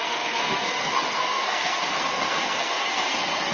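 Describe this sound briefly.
c2c Class 357 Electrostar electric multiple unit pulling away past the microphone.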